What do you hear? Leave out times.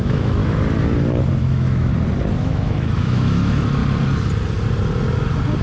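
Motorcycle engine accelerating hard.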